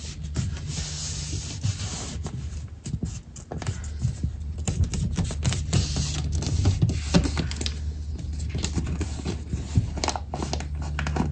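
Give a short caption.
Sound-deadening sheet being cut and fitted by hand to a car's bare inner door panel: scissor snips, tearing and rustling as the sheet is handled and pressed onto the metal, with scattered light knocks.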